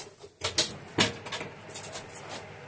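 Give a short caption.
Pots, lids and utensils clattering at a kitchen stove.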